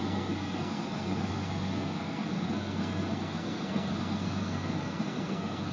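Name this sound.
combine harvester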